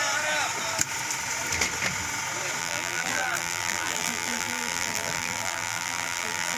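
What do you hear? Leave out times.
An engine running steadily at idle, with a constant hum, under indistinct voices talking.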